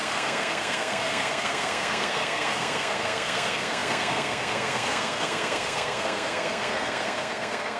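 Double-stack intermodal freight cars rolling past: a steady noise of steel wheels on the rails that eases slightly near the end.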